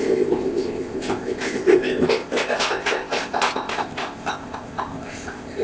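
Microwave oven running with a butane lighter inside it sparking, a quick irregular run of sharp crackling snaps over the oven's steady hum, with people chuckling.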